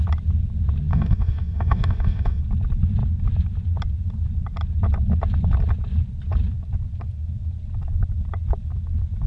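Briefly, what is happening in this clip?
Vehicle cabin noise on a rough dirt road: a steady low rumble of engine and tyres, broken by frequent short knocks and rattles as the vehicle jolts over the bumps.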